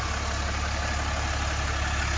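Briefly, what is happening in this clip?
An engine running steadily at idle.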